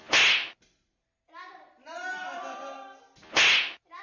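Two loud whip-like swooshes, each swelling over about half a second and cutting off sharply, about three seconds apart, as balloons are swung at a seated boy's head. Between them comes a long held voice-like sound.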